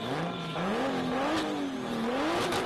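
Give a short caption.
A drag car's engine revving hard in repeated rises and falls.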